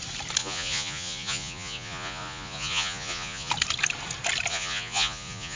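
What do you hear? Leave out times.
Soft crumbly sand chunks being crushed by hand and dipped into a plastic basin of water: gritty crumbling with many small, irregular splashes and crunches as the crumbs fall in, and the water sloshing as the hands work in it.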